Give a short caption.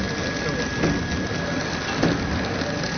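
Horizontal flow-wrap bagging machine running.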